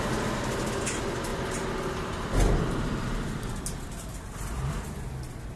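Truck engine running steadily while the tipper body stands raised, with one heavy thump about two seconds in.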